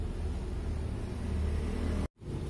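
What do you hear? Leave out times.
A few sharp metallic clicks and clinks of a hand wrench on the motorcycle's engine-case bolts, over a steady low hum.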